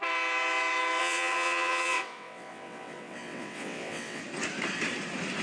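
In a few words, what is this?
freight train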